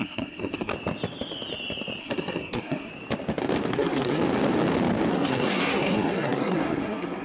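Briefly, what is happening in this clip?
Fireworks display.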